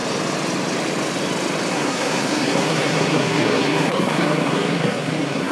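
Outdoor traffic noise: a motor vehicle's engine hum swells and fades as it passes, over a steady background hiss. A single sharp click just past the middle.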